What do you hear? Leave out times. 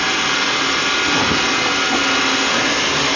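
Xiaomi Mi Robot Vacuum running steadily on a wooden floor, its suction fan giving an even whine with hiss.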